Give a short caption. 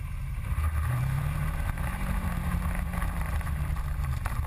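Polaris Ranger side-by-side UTV engine running steadily while driving on a dirt trail.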